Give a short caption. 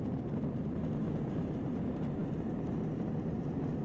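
Steady low drone of an Airbus jet airliner's engines and the air rushing past, heard from inside the passenger cabin as it climbs just after takeoff.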